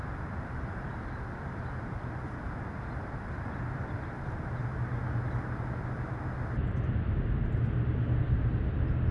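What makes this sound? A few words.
ambient noise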